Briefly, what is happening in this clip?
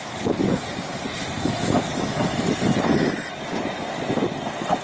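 Narrow-gauge steam train: a run of separate knocks as the locomotive pulls away.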